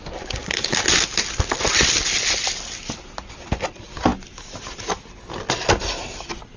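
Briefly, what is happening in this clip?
Plastic shrink-wrap being torn and peeled off a cardboard trading-card hobby box.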